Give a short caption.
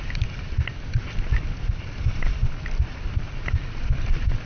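Mountain bike ridden fast over a dirt singletrack, with a steady wind rumble on the camera microphone and many small rattles and clicks from the bike over the bumps.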